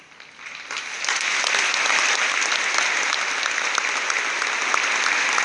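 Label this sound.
crowd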